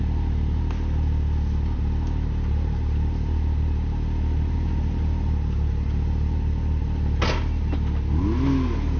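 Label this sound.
UTV engine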